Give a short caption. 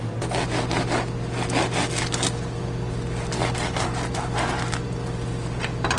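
Steady low hum of kitchen equipment.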